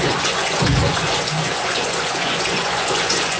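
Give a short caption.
Steady sound of running water from aquarium filters.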